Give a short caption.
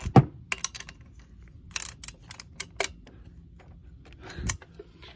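Metal hand tools clicking and clinking as a socket, ratchet and extension are handled on intake manifold bolts: sharp single clicks.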